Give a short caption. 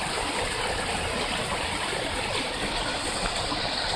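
Small waterfall spilling down stepped bedrock ledges into a creek pool: a steady rush of falling water.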